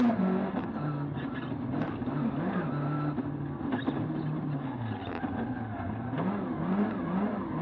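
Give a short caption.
Lada VFTS rally car's engine heard from inside the cabin.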